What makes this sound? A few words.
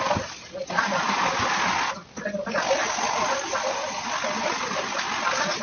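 pencil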